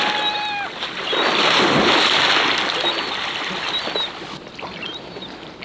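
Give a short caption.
Loud splashing of river water as a brown bear plunges through the shallows after salmon, in two surges.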